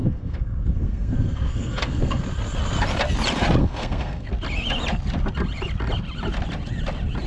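Electric RC trucks driving over rough desert dirt: a thin motor whine and the crunch and clatter of tyres over gravel and ruts, under a heavy low rumble of wind on the microphone.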